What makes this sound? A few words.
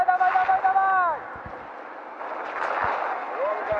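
spectator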